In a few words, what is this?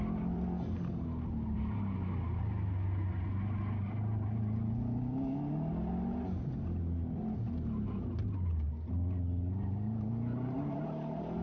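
car engine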